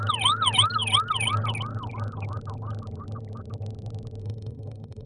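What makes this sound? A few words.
police siren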